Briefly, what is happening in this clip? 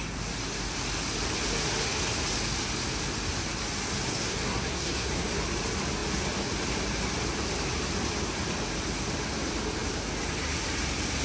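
WashTec SoftCare2 Pro rollover car wash running its cycle.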